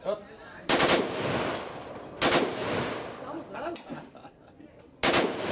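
Mounted M30 machine gun firing three short bursts, about a second and a half and then nearly three seconds apart, each one ringing and echoing away.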